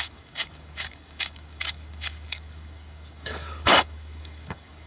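Wooden pencil being twisted in a small handheld metal pencil sharpener: a run of short scrapes, about two and a half a second, as the blade shaves the tip. The scraping stops about halfway through, and a single loud sharp knock follows about four seconds in.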